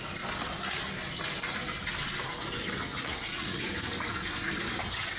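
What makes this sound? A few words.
footsteps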